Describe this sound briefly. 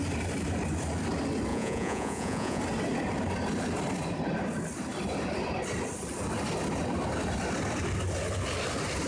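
Freight cars of a passing train rolling by close at a steady loud level: steel wheels running on the rails.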